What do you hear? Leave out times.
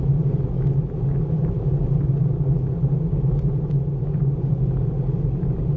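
Steady wind buffeting and road vibration rumbling on a bicycle-mounted action camera's microphone while riding at about 23 mph.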